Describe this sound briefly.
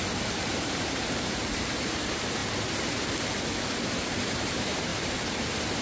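Steady, even rush of water.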